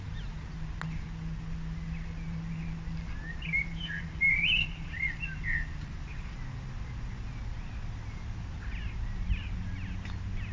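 A single sharp click of a putter striking a golf ball about half a second in. Birds chirp a few times around the middle and again near the end, over a faint low steady hum.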